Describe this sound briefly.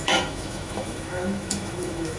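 A steel spoon working marinated chicken in a stainless steel pot.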